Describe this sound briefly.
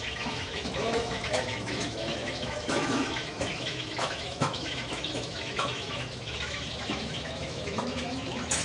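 Public market ambience: a steady rush of noise with scattered clinks and knocks and faint voices.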